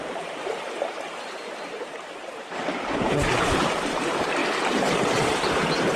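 River water flowing fast in high water, a steady rush that gets clearly louder and deeper about two and a half seconds in.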